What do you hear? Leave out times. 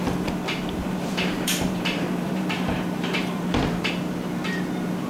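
Light, irregular clicks and scratches of a long plastic tool poking into a small glass vial and working sphagnum moss out of it.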